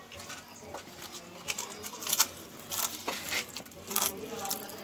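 Mouth-close crunching of slate pencil eaten with potato chips: a run of sharp, irregular crunches that starts about a second in.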